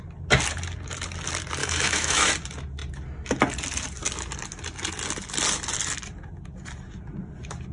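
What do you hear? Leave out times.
Paper and cardboard packaging rustling and crinkling as it is handled during unboxing, with scattered sharp clicks and knocks.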